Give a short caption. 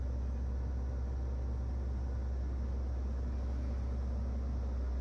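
Caterpillar 375L excavator's diesel engine running steadily under working load, heard from inside the cab. Its pitch dips and rises a little as the hydraulics swing the boom and dump the bucket.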